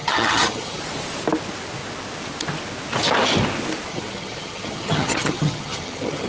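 A bedroom door knocking and rubbing, with scuffs of cats scrambling on a wooden floor. There is a short rubbing sound near the start, a sharp knock, a louder scrape in the middle, and a quick run of small knocks near the end.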